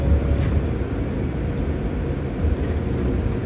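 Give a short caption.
Steady low rumble of the bus running.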